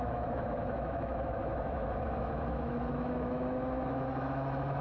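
Yamaha TD1B two-stroke twin road-racing motorcycle engine running at speed on track, heard through an onboard camera with wind rush. The engine note eases slightly, then climbs gently from about two seconds in.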